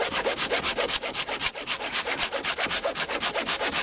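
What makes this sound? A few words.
hand saw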